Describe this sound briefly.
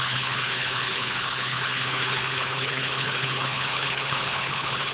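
Formula Ford racing car's engine running hard at speed, heard from on board, its pitch drifting slowly up and down with the throttle, over a heavy hiss of wind and spray from the wet track.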